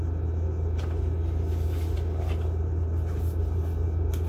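Room tone: a steady low hum with two faint clicks, one about a second in and one near the end.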